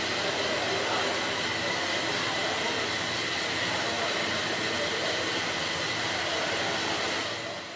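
Steady rushing noise of air coolers and ceiling fans running in a large hall, with a faint high whine held throughout and indistinct voices murmuring beneath.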